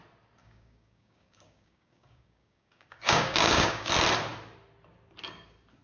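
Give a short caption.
Cordless impact wrench hammering in three bursts.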